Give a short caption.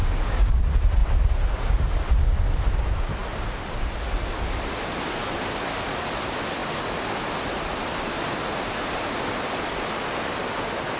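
Muddy mountain stream in spate, rushing steadily over its stony bed.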